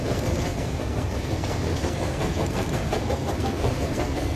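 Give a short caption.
Freight train of coal hopper wagons rolling along the track behind a steam locomotive: a steady rumble with wheels clattering over the rail joints.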